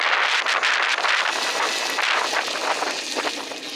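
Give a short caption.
Bicycle riding along a woodland dirt trail.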